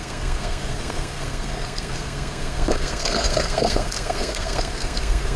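Water splashing and dripping as a kokanee thrashes in a landing net at the side of a kayak, with a cluster of splashes about two and a half seconds in.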